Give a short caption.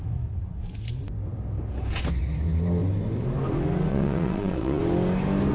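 Two turbocharged 2.0-litre four-cylinder cars, a Ford Focus ST and a Honda Accord Sport 2.0T, on a drag run.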